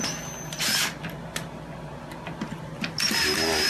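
DeWalt cordless drill driving the chair base screws in short runs of its motor: a brief whine at the start, a short burst about a second in, and a longer steady run from about three seconds.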